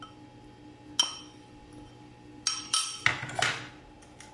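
Steel spoon clinking and scraping against an enamel bowl while ground jaggery is scraped out into a saucepan. There is a sharp clink about a second in, a few more near three seconds, and a short scraping rustle just after.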